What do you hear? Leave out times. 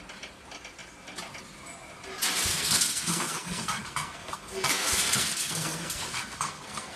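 Vertical form-fill-seal packing machine running with light clicks.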